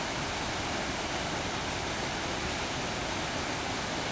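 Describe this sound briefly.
Steady rushing of large river rapids, white water breaking over standing waves.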